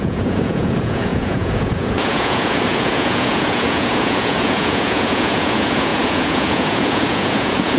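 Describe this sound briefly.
Steady rushing roar of a large glacial meltwater river, mixed with wind noise on the microphone.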